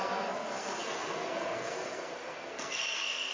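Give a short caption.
Badminton rackets hitting a shuttlecock back and forth in a doubles rally.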